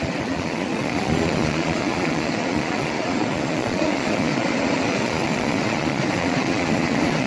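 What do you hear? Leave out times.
A stream gurgling steadily, an even rushing of flowing water.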